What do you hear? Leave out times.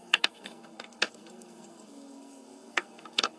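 Light, irregular clicks and taps of a wooden mallet and a metal oil tin being handled and set down on a workbench with gloved hands, with a few short rustles of rubbing. A faint steady hum runs underneath.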